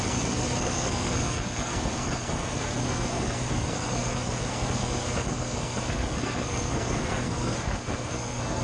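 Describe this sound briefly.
Yamaha Fazer motorcycle engine running at a steady, unchanging pitch while cruising, with wind rushing over the microphone.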